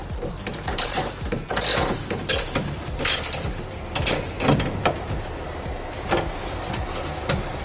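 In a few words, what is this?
hand tools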